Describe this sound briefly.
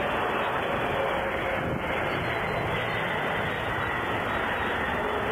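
Jet airliners landing. A Boeing 777's engines roar steadily as it touches down, and after a brief quieter dip a Boeing 747-400 freighter's engines come in.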